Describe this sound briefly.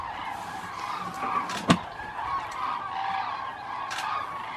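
A large flock of birds calling together in a dense, continuous chorus of honking calls.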